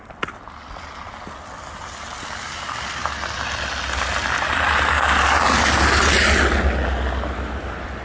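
A car driving past on a snow-covered road, its tyres hissing through the snow and slush. The sound swells as it approaches, is loudest about five to six seconds in, then fades as it goes by.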